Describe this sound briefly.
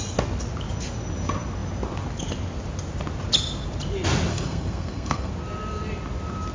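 Tennis ball being struck with rackets in a rally: a few sharp pops.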